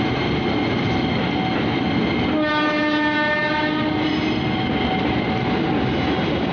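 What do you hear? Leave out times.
KRL Commuter Line electric train running past close by with loud, steady rail noise.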